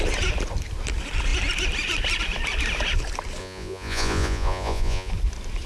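Abu Garcia Black Max baitcasting reel being cranked fast with a steady whir while a hooked bass is reeled in; the cranking stops about three seconds in. A few knocks and clicks follow as the fish is brought alongside the kayak, over a low rumble of wind and handling on the head-mounted camera.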